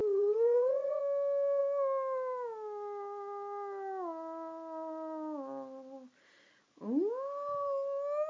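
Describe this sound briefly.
A person howling like a wolf: two long howls.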